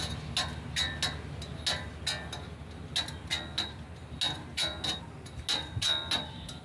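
Hand file working the teeth of a band saw blade: short, sharp metallic strokes, about two or three a second, each with a brief ring from the steel blade. The strokes stop shortly before the end.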